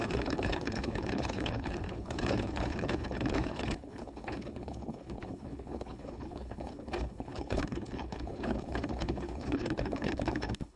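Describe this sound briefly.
Tramper off-road mobility scooter driving over a rough, stony chalk track: a steady rattling and crunching from the wheels and frame.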